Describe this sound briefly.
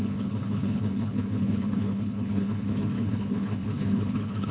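Century-old metalworking lathe running with a steady low hum while a tool cuts into the bore of the spinning drawbar. A high-pitched whine from the cut comes and goes.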